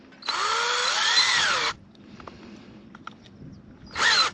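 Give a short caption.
Cordless drill driving screws through a plastic camera mount into a wooden post: a brief blip.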